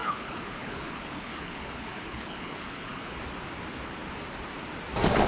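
Steady outdoor ambient hiss with two short bird chirps at the start and faint high bird twitters about halfway through. Near the end it turns abruptly louder, with scattered clicks and clatter.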